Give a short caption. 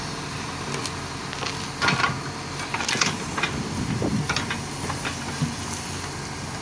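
Backhoe loader's diesel engine running steadily as the rear hydraulic bucket digs into soil, with scattered knocks and scrapes of the bucket against earth and stones.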